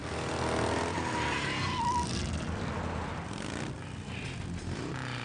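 Motorcycle engine revving and accelerating, rising in pitch as it pulls away, with a short high squeal about half a second in.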